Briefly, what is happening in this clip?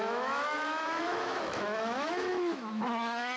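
Race car engines at full load. First a BMW saloon race car accelerates away through several upshifts, its pitch climbing and dropping at each shift.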